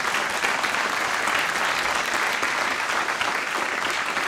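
An audience applauding: many people clapping in a dense, steady patter.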